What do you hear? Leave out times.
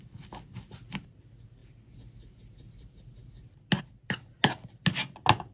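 Kitchen knife chopping on a cutting board.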